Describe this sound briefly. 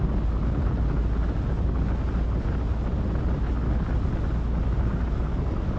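Wind buffeting the microphone: a steady, heavy low rumble whose deepest part swells and eases in long gusts.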